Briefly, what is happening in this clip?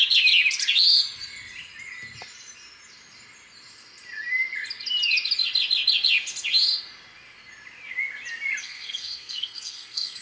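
Recorded dawn chorus of morning birdsong: several songbirds singing and chirping over one another in bursts of high trills and phrases, with quieter gaps between, over a faint steady hiss.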